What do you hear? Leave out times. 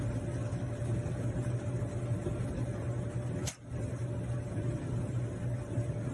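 Maytag gas dryer just switched on and running: drive motor, drum and blower making a steady low hum and rumble.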